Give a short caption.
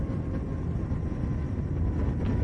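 2018 Honda Africa Twin Adventure Sport's parallel-twin engine running at a steady cruise, with wind and road noise and a faint steady whine that drifts slowly in pitch.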